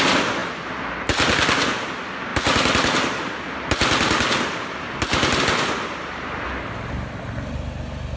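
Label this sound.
machine gun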